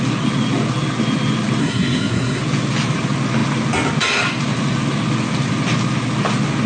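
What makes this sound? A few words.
cookware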